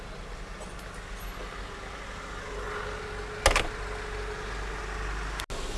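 Steady low street noise with a faint engine-like hum. One sharp knock comes about three and a half seconds in, and the sound cuts out for an instant shortly after.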